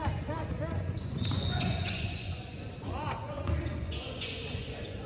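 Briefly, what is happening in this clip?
Basketball game on a hardwood court: a ball being dribbled and bounced, sneakers squeaking, and players and spectators calling out, echoing in a large gym.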